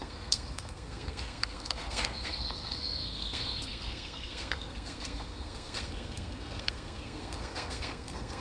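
Cats and kittens eating from plastic food trays: scattered small clicks and ticks of chewing and lapping. A small bird chirps in a high trill from about two and a half to four seconds in.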